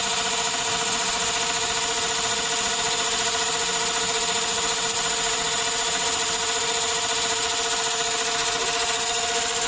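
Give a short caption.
A bench gear pump and its electric motor running at a steady, constant speed: a continuous hum with several steady whine tones over a hiss of circulating water.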